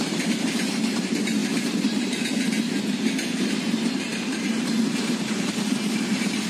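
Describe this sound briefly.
Freight train wagons rolling past on the rails: a steady, unbroken noise of steel wheels on track.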